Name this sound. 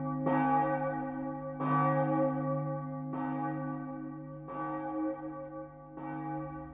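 church bell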